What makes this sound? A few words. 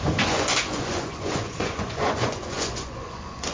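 plastic sheeting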